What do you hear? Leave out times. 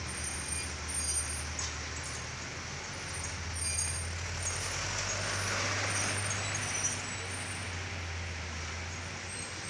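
Heavy trucks' diesel engines labouring at low speed as they crawl around a sharp hairpin bend.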